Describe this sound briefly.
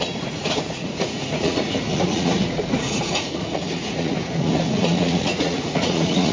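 Freight train of railroad tank cars rolling past, steel wheels clacking steadily over the rail joints, with occasional sharper clanks and a little wheel squeal.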